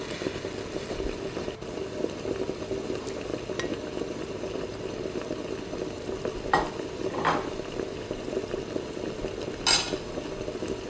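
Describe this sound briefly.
Chicken in a cream sauce simmering in a frying pan as a spoon stirs it, a steady bubbling and sizzling, with a few sharp clinks of the spoon against the pan.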